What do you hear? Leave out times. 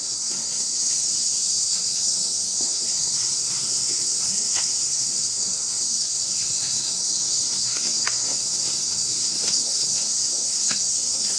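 A steady, high-pitched insect chorus that never lets up, with a few faint scattered clicks and taps.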